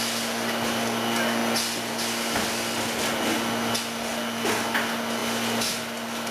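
Horizontal form-fill-seal tray packaging machine running: a steady hum under a constant haze of machine noise, with several short hisses of air from its pneumatics as the station cycles.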